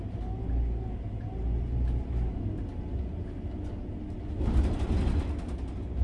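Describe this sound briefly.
Interior sound of a Scania OmniLink three-axle city bus running on its biodiesel engine: a steady deep rumble with a whine that rises and falls in pitch as the bus slows for a roundabout and pulls away again.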